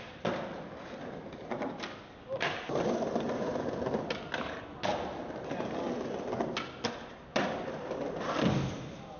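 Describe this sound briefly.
Skateboard wheels rolling on pavement, broken by many sharp clacks and knocks of tail pops, board impacts and landings.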